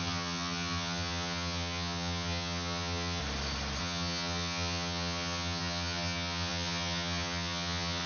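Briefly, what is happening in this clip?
Large band sawmill running and ripping a slab from a suar log: a steady, loud mechanical drone with a deep hum.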